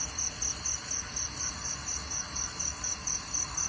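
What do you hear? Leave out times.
An insect calling steadily in the night, a high, even pulsing trill that keeps repeating without a break. A low rumble runs underneath.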